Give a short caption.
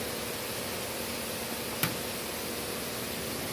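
Cooling fan of a MultiPro CUT 120 inverter plasma cutter running with a steady whir, switched on and idle.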